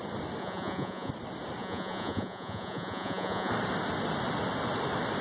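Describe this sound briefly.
Rough ocean surf surging and breaking against the boulders of a rock jetty.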